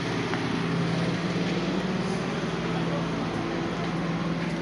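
A parked refrigerated delivery box truck running steadily: a constant low hum with an even rushing noise over it.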